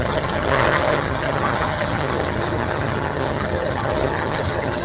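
Sea Ray cabin cruiser's inboard engine idling as the boat maneuvers slowly into its slip: a steady low hum.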